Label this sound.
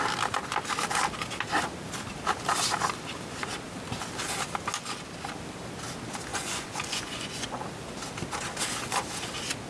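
paper pages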